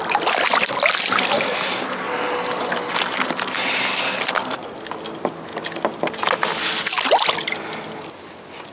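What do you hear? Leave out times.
Water splashing and trickling beside a fishing kayak, with clicks and knocks of handling.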